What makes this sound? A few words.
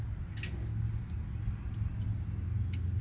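fuel line fitting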